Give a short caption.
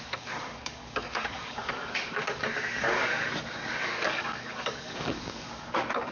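Plastic water-line tubing of a refrigerator water filter head assembly sliding and rubbing as it is fed through the opening in the fridge liner, with scattered light plastic clicks and knocks from handling.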